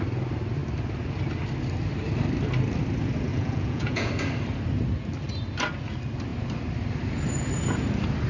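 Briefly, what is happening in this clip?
Steady street traffic noise from passing motorbikes and cars.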